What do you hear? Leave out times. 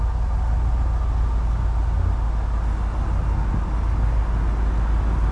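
Pickup truck driving on snow.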